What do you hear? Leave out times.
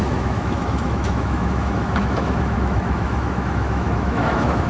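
A crab work boat's engine runs steadily while the boat is under way, with water rushing along the hull. Now and then a clank or rattle comes from wire crab pots being handled at the rail.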